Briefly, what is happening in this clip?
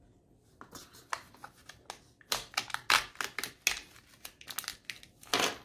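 Small plastic toy wrapper from a Kinder Joy egg being crinkled and torn open by hand.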